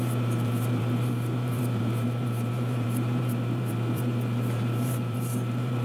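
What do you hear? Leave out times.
Steady low hum of a running metal lathe.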